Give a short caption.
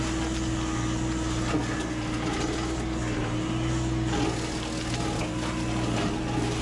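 A machine's engine running steadily with a constant droning hum.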